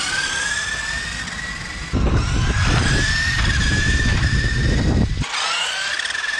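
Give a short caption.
Small electric motors of toy-grade radio-controlled cars whining, the pitch rising and falling as the cars speed up and slow down. A low rumble comes and goes in stretches, and the sound changes abruptly a few times.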